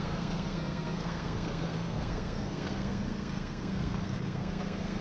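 Floodwater sloshing and splashing around a mountain bike's wheels as it is ridden through a flooded street, over a steady low hum.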